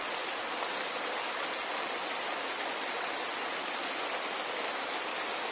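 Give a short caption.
Steady rain falling, an even hiss of water, with dripping off leaves.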